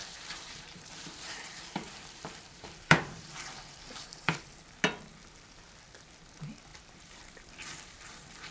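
Wooden spoon stirring thick, cheesy spinach and artichoke dip in a hot stainless steel skillet, with a faint sizzle underneath. A few sharp knocks of the spoon against the pan come in the first half, the loudest about three seconds in.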